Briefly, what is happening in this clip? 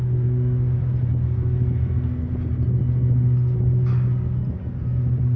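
Heavy diesel engines of a Volvo crawler excavator and an articulated dump truck running with a steady low drone.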